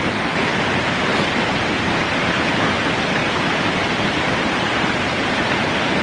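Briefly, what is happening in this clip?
Mountain river rushing over rocks in whitewater rapids: a steady, even rush of water.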